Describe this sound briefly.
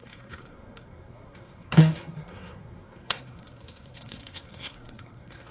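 Eggs being cracked one after another against a hard edge over a frying pan.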